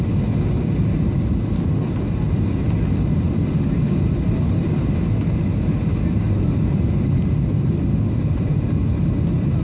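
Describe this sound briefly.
Cabin noise of a Boeing 737-800 on final approach, heard from a window seat over the wing: a loud, steady low rumble of its CFM56 engines and the airflow, with a faint high engine whine.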